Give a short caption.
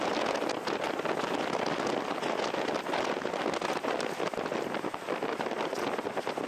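Hurricane-force storm wind, a steady dense crackling hiss with little low rumble.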